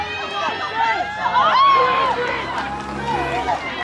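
Several voices shouting and calling over one another at a field hockey match, the loudest, high-pitched shout coming about two seconds in.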